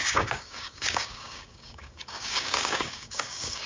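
Pages of a hardcover picture book being turned by hand: paper rustling and flapping with a few light clicks, in two spells, at the start and again past the two-second mark.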